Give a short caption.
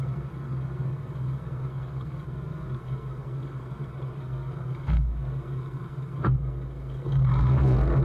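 UAZ running, heard from under the rear axle.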